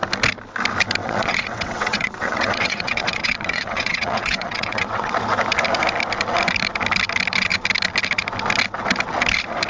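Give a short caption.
Electric dirt bike riding over a rocky trail: a loud, continuous mix of tyre and chassis noise with dense, rapid knocks and rattles, heard close up from a camera mounted on the rear fender.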